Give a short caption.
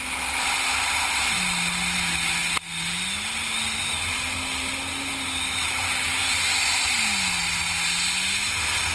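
Yamaha FZR WaveRunner's supercharged four-stroke engine running hard. Its pitch rises and falls over and over as the throttle is worked around the course, with several brief, sudden drops in loudness. A steady rush of wind and water spray is heard over the helmet microphone.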